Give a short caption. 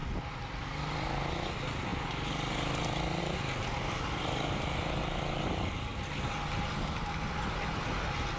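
Wind rushing over the microphone of a camera riding on a moving road bike, a steady low rumble throughout.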